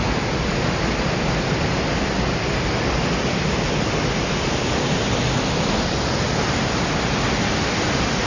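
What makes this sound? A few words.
waterfall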